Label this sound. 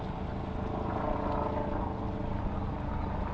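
boat engine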